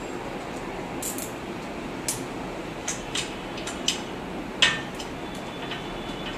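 Light, irregular clicks and taps of a metal TV wall-mount bracket being handled and adjusted on the wall, about seven in all, the loudest about four and a half seconds in.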